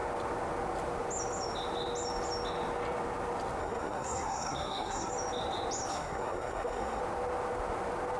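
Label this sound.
bird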